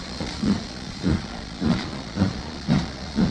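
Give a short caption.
BR Class 4MT steam locomotive pulling away with its coaches.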